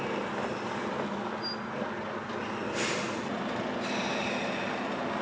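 Diesel engine of a stationary timber truck idling steadily, with a short hiss of released air from the air system about three seconds in.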